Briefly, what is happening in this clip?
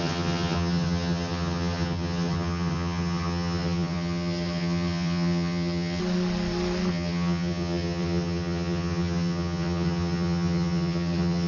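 Model aircraft's motor and propeller droning steadily, heard from the onboard camera with wind rush over it.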